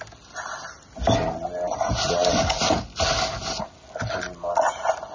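Packaging being handled: plastic bubble wrap rustling and a cardboard shipping box scraping and rustling, with a sharp knock about a second in.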